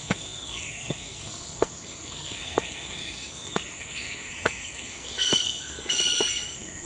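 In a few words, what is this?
cleaver chopping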